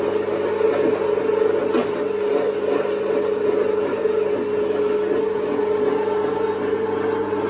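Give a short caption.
Alveored electric meat grinder running steadily, its motor giving a constant hum while it minces meat.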